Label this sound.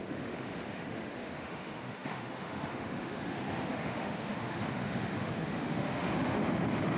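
ocean surf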